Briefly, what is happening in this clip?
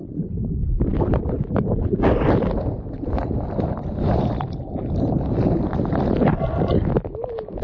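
Surf and splashing water heard at a GoPro right in the breaking waves.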